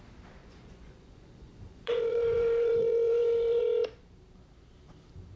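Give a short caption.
Telephone ringback tone playing from a phone's speaker.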